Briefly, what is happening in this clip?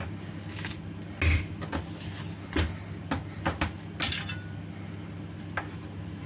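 Kitchen handling noise while bread dough is shaped and divided.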